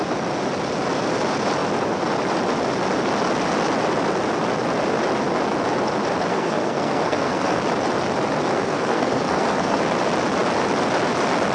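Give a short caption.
Steady wind and road noise on the on-board microphone of a Yamaha XT1200Z Super Ténéré motorcycle riding at road speed, with its engine running underneath.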